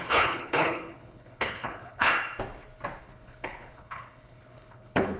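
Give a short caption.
Aluminium motorcycle engine case knocking and clattering against the workbench as it is shifted into position.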